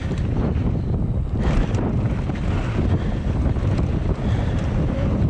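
Wind buffeting the camera microphone as a mountain bike rolls fast down a dirt trail, with tyre noise and bike rattle. A knock about two seconds in, as the bike comes down off a small drop.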